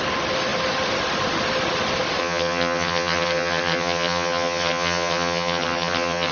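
Belanger InstaKleen automatic car wash running: a loud, steady rushing noise with a constant hum from its motors.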